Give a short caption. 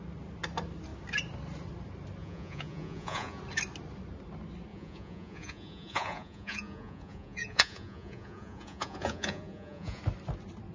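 Irregular clinks, taps and knocks from making lemon soda by hand: a wooden lemon squeezer, a glass and a long metal spoon handled on the cart.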